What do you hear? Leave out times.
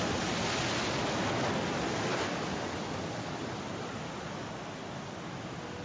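Ocean swell washing over rocks.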